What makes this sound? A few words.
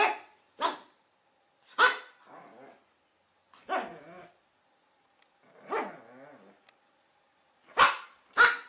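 dog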